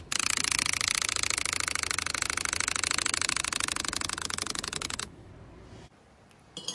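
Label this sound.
baby toy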